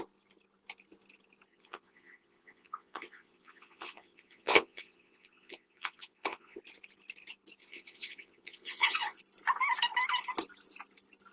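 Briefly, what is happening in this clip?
Soft wet squishing, scattered clicks and drips as boiled yufka sheets for su böreği are handled and laid into a metal tray.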